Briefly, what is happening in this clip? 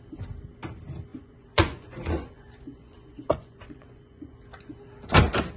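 Scattered kitchen knocks and clatter from handling a plastic bowl and a metal pot of raw chicken, about half a dozen louder knocks among lighter clicks, over a faint steady hum.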